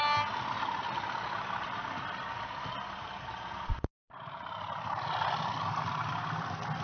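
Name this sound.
model train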